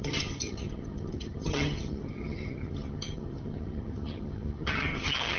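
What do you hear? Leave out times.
Light rustling and small clicks of fabric and thread being handled while hand-sewing with a needle.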